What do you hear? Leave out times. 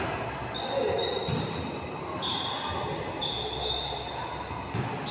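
Basketball bouncing and thudding on a hard court in a large echoing gym, with a few short high squeaks of shoes on the floor and players' voices calling out.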